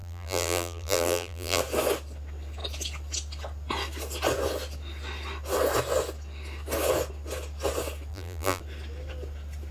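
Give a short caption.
Close-miked eating sounds.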